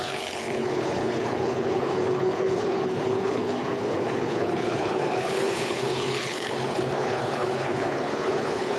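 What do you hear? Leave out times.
A pack of asphalt modified race cars running at speed on an oval: loud, continuous engine noise, the pitch sweeping up and down several times as cars pass by and accelerate out of the turns.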